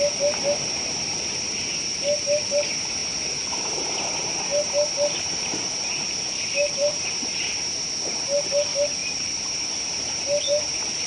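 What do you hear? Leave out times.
Steady high-pitched insect drone.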